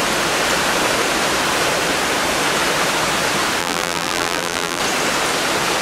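Steady rush of a swollen river in flood, its fast brown water running over a submerged road.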